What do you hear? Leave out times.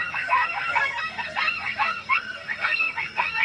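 A chorus of coyotes yipping and howling, many voices overlapping in fast, wavering, rising-and-falling calls.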